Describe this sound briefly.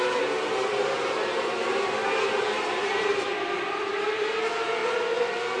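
A field of micro sprint cars with 600cc motorcycle engines racing at high revs, heard together as a steady, layered whine whose pitch keeps rising and falling as the cars go through the turns and down the straights.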